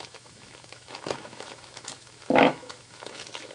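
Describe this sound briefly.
Package wrapping being cut and torn open by hand: scattered crinkling and tearing.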